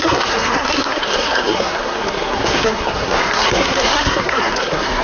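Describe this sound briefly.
Shallow river water rushing and babbling over rocks close by, swelling and easing, with a few louder surges.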